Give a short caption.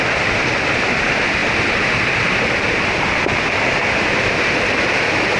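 Steady rushing of a mountain stream.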